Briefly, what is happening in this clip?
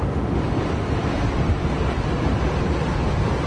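Loud, steady storm noise at sea: wind and breaking waves around a fishing trawler in heavy seas, a continuous rumble with no let-up.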